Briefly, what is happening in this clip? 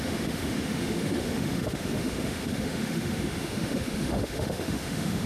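Passenger train carriage running on the rails.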